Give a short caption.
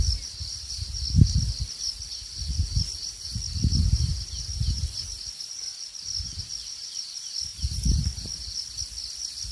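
Steady high-pitched chorus of chirping insects.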